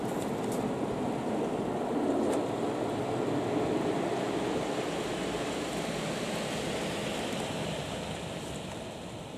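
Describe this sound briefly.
Steady rushing of a touchless car wash gantry's jets against the car body, heard from inside the cabin.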